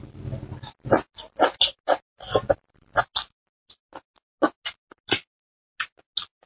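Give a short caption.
Close-up eating sounds of a person eating biryani by hand: irregular short wet clicks and smacks of chewing, fingers working the rice.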